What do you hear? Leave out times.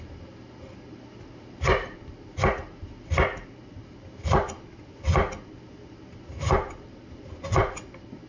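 Kitchen knife chopping carrot into strips on a wooden cutting board.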